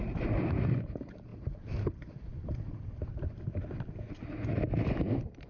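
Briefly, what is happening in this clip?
Wind buffeting the camera's microphone, swelling in two louder gusts, with scattered clicks and rustles of handling.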